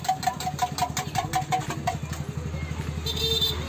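A spoon beating eggs in a steel tumbler: rapid ringing metal clinks, about six a second, that stop about two seconds in. A low steady hum runs underneath, and a brief hiss near the end comes as the beaten egg is poured onto the hot griddle.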